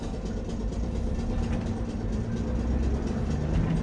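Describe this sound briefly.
Tosaden streetcar running along its track, heard from inside the cab: a steady motor hum with low rumble and light clicking and rattling from the wheels and body.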